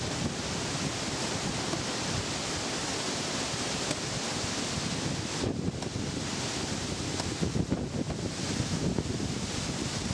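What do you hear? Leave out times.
Steady rushing wind noise buffeting the camera's microphone, with a few faint sharp clicks.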